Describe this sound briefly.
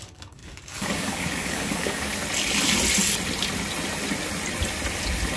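Plastic bag of green peppers rustling and crinkling.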